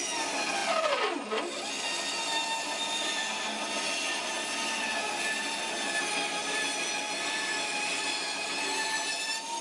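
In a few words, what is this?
power tool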